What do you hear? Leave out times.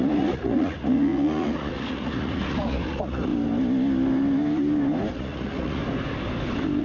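Dirt bike engine under a rider's throttle, the revs rising and falling again and again.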